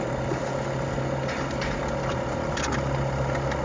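Car engine idling steadily, heard from inside the cabin as a low even hum, with a brief click about three seconds in.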